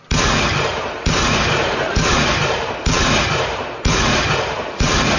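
A pistol fired into the air six times, about once a second, each bang sharp with a long fading tail: a series of shots given as a 'yes'.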